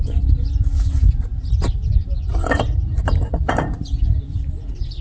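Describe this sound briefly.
Small birds chirping, with a low rumble underneath and a few sharp knocks.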